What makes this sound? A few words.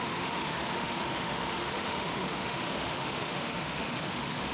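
printing press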